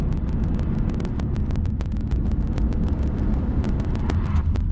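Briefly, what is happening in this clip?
Car road noise heard from inside the cabin while driving.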